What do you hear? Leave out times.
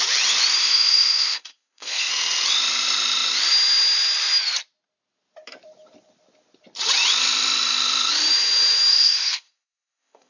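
Cordless drill boring pilot holes through a piano hinge's screw holes into wood.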